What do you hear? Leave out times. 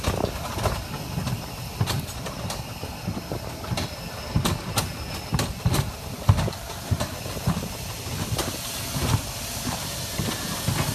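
Rumble and rattle of a bobsled-style coaster cart running down its steel-tube track, with scattered clicks and knocks.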